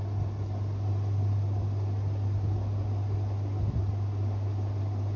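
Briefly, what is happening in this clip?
Maytag Heritage top-load washing machine in its spin cycle, with wet towels pinned to the basket wall.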